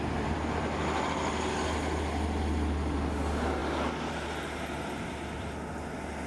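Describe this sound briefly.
Two coupled Class 150 Sprinter diesel multiple units pulling out along the platform, their underfloor diesel engines droning steadily under power over the rumble of wheels on rail.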